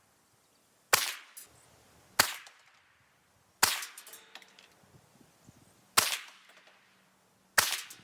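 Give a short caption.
Hi-Point 995TS 9mm semi-automatic carbine fired in slow, deliberate single shots, about fifteen sharp cracks each with a short echo tail.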